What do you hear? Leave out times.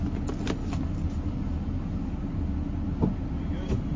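Steady low rumble of a car idling, heard from inside the cabin, with scattered light clicks and rattles of things being handled.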